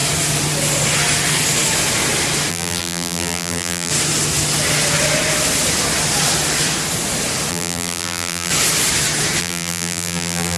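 Cable stranding and sheathing line running: a steady machinery hiss with a constant low hum underneath.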